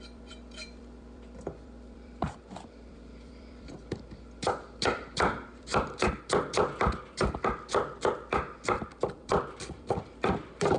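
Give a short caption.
Kitchen knife chopping produce on a wooden cutting board. A few scattered knocks come through most of the stretch.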